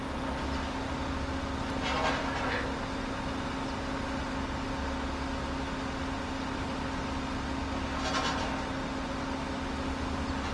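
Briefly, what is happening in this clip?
A truck's engine running steadily with a low drone, broken by about five sharp metal clanks from a steel load being rigged and lifted off a flatbed by a crane truck.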